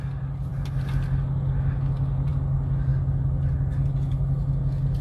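Car engines idling, heard from inside a car's cabin as a steady low drone that holds one pitch, with no revving.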